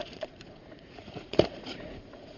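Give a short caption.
Footsteps crunching through dry leaf litter and bracken, with twigs snapping underfoot in several sharp cracks.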